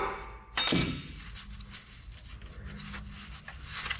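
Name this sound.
metal tool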